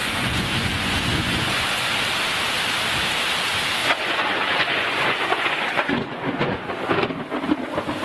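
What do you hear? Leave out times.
Heavy thunderstorm rain hissing steadily.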